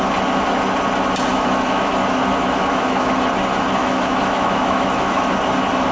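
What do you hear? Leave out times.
1948 Warner & Swasey #5 ram-type turret lathe running under power: a steady mechanical hum and whine from its drive and gearing, with a few sharp clicks as the apron levers are worked.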